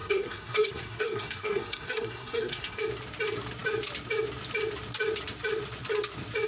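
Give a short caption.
Old Ruston-type 'black desi' diesel engine running steadily under load, driving a tubewell pump through flat belts and pulleys.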